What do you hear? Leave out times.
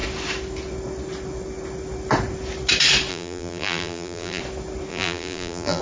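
Kitchen handling noises.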